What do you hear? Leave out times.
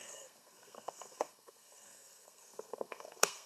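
Toy packaging being handled and opened by hand: a cardboard box and a plastic wrapper crinkling and rustling, with scattered sharp snaps and clicks, four of them standing out louder.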